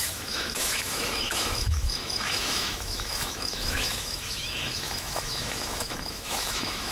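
Insects chirping: a steady, rapidly pulsing high chirp throughout, with a few sharp clicks in the first two seconds.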